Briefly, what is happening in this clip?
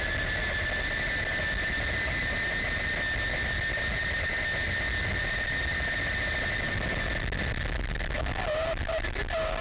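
Zip-line trolley pulleys running fast along a steel cable.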